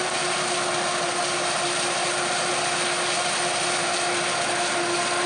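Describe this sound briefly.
Krone BiG X 700 forage harvester chopping maize, with a Valtra tractor and trailer running alongside. Steady engine and machinery noise with a constant hum, growing slowly louder as the machines come closer.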